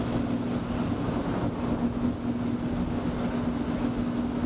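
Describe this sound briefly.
A 1200 HP Mercedes-Benz race truck's diesel engine, heard from inside the cab under hard acceleration. Its pitch climbs in steps through the gears.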